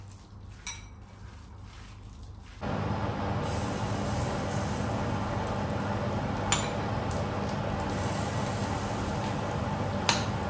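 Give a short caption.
Hands squishing pakora batter of grated pumpkin and gram flour in a bowl, with two light clinks.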